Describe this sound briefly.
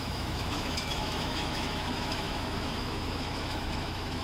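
Tractor-driven round baler running, its chain-and-sprocket drive and rollers clattering steadily over the tractor engine's drone.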